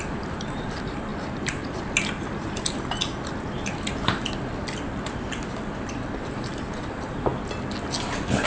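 A person chewing a mouthful of fresh tomato and rice, with scattered small soft mouth clicks and smacks.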